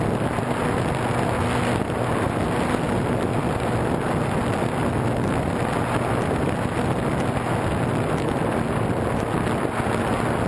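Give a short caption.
Steady rush of wind over an RC plane's onboard camera in flight, with the plane's motor and propeller humming underneath.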